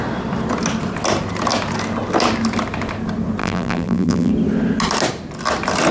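Metal hardware at the top corner of a box truck's roll-up door being worked by hand: irregular sharp metallic clicks and clinks, spread unevenly, with a small cluster about five seconds in.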